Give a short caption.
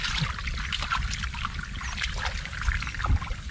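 Hands splashing and scooping through shallow muddy water, with trickling and sloshing and a few dull low thumps.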